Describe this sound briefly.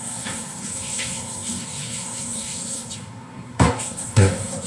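Kitchen tap running into a sink while cookware is washed, with several knocks and clatters of pans in the basin.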